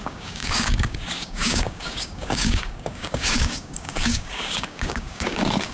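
Footsteps crunching on a thin layer of snow over dry leaves and twigs, about one step a second.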